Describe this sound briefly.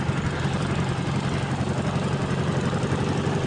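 Hummel Ultracruiser's small piston engine idling steadily with its propeller turning.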